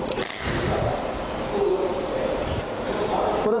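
TIG (argon) welding arc on a car body's steel roof-pillar edge, filling pinholes left by an earlier dent-pulling repair so they won't trap air and blow out under paint. A hiss starts about a third of a second in, then a steady noisy buzz.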